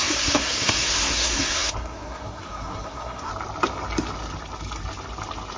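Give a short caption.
Diced potatoes frying in a metal pot with a loud sizzle while a metal ladle stirs and scrapes against the pot.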